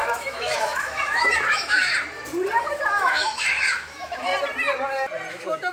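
Children's high voices shouting and chattering at play.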